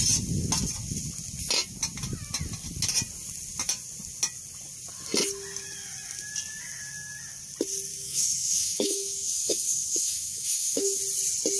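Grated coconut being fried in an aluminium kadai, stirred with a perforated metal ladle. At first it is scraped off a metal tray into the pan. Then the ladle scrapes and knocks the pan, which rings briefly with each knock, and a sizzling hiss rises from about seven and a half seconds in.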